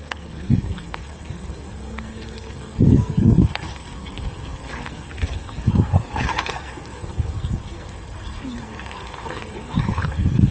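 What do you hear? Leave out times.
Hands and legs sloshing and splashing in shallow muddy water as someone gropes in the mud by hand for fish, in a few separate bursts.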